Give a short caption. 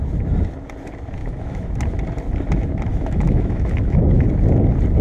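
Mountain bike riding on a dirt trail: gusty wind rumble on the microphone and tyre noise on dirt and gravel. Scattered sharp clicks and rattles come from the bike and stones.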